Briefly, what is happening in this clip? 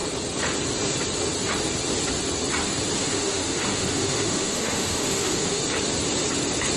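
Paper hamburger box forming machine running: a steady mechanical din and hiss.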